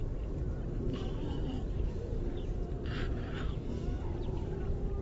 Unnamed Road, Louth, UK - grey seals soundscape ...
grey seals soundscape ... mainly females and pups ... parabolic ... all sorts of background noise ...
East Midlands, England, United Kingdom, 3 December 2019